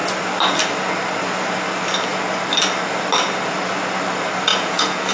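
A spatula clinking and tapping against a plate as cicadas are scraped off it into a frying pan: several short, light clinks at irregular intervals over a quiet background.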